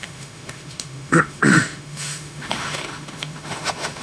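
Soft clicks of small tools being handled in a nylon pocket organizer, with two short throat noises about one and a half seconds in.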